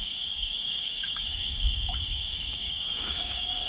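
Night chorus of crickets and other insects, a steady high-pitched trilling in several pitch bands, with a few faint short chirps and a brief low rumble about two seconds in.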